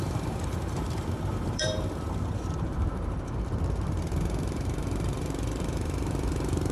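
Steady low engine and road rumble of a vehicle driving, with a brief click about one and a half seconds in.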